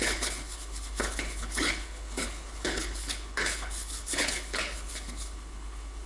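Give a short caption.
Aluminium cake pan being greased with butter: a red kitchen utensil rubs and scrapes around the inside of the pan, with clinks of the metal pan as it is handled.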